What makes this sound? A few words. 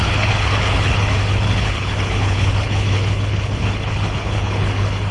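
car exhaust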